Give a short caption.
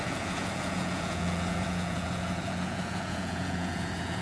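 Kubota DC70 rice combine harvester working in the field, its diesel engine giving a steady low hum under a dense wash of machinery noise.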